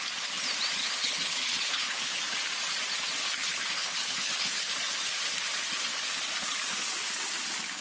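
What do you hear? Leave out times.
Small limestone waterfall's water splashing down onto moss-covered rock close by.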